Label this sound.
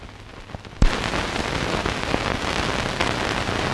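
film soundtrack noise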